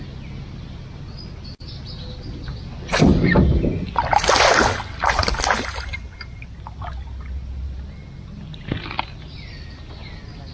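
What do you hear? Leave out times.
Small birds chirping off and on over a faint low hum.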